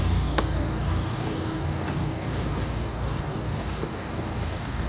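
Outdoor ambience: a steady high-pitched insect chorus over a low, steady rumble, with a few faint ticks.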